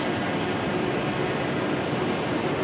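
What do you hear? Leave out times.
Small quadcopter drone flying, its propellers giving a steady hum over a rushing noise.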